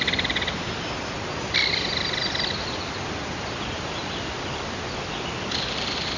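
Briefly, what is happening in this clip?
Outdoor nature ambience: rapid, buzzing animal trills over a steady hiss.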